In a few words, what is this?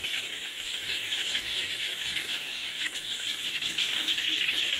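animal chorus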